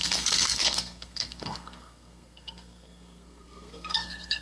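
A congested man clearing his throat in the first second, then a foil baseball-card pack wrapper crinkling in his hand near the end.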